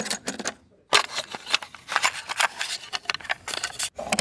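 Cassette tape being swapped in a cassette player: a quick run of plastic and mechanical clicks and rattles. The loudest is a sharp click just over half a second in.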